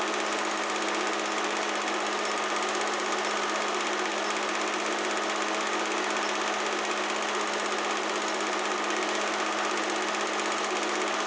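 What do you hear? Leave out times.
Home-movie film projector running steadily, its mechanism whirring and clicking at an unchanging pace.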